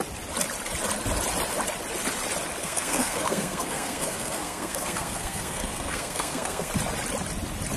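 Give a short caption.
Ocean waves rolling and washing on a shore.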